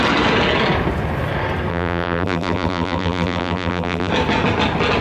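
Fireworks display: a dense continuous rumble of bursting shells. About halfway through, a rapid run of sharp crackling pops starts.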